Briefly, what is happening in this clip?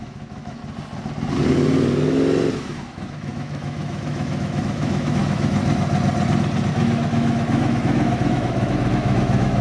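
2000 Aprilia RSV Mille's 998 cc 60-degree V-twin engine idling, revved in several short throttle blips that rise in pitch and fall back to idle.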